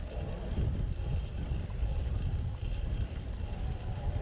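Wind buffeting the microphone of a camera riding a bicycle fast through city traffic: a steady low rumble with street traffic running underneath.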